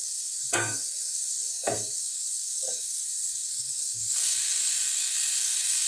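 Stainless-steel utensils clank sharply twice, then once more softly, as dough is set into a steel container. About four seconds in, a pressure cooker boiling potatoes starts hissing steam, suddenly louder, and keeps on steadily.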